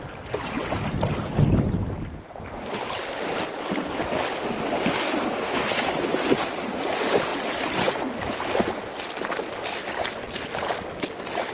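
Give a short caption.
Wind buffeting the microphone in low gusts.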